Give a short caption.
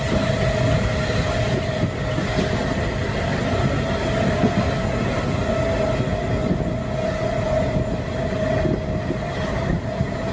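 DEMU (diesel-electric multiple unit) passenger train running at speed, heard from inside at an open window: a continuous rumble of wheels on the track with a steady whine held over it.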